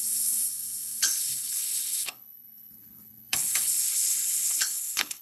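Pressurised nitrogen hissing out of the Schrader valve on a car's AC service port in two spurts, the first about two and a half seconds long, the second about a second and a half, as a valve-core tool works the valve. A quick run of sharp clicks follows near the end.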